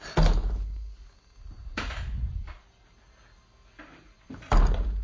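Two loud, dull thumps, about half a second in and again near the end, each fading out over most of a second, with a softer rustling bump between them.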